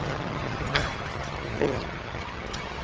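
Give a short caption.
Risotto being stirred with a plastic spatula in a nonstick frying pan: a steady noise from the simmering rice, with scraping and a few sharp clicks of the spatula against the pan.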